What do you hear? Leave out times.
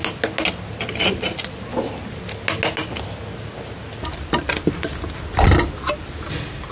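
Kitchen knife chopping iceberg lettuce on a plastic cutting board.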